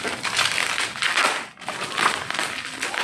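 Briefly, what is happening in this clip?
Clear plastic packaging crinkling and rustling as it is handled, in irregular bursts.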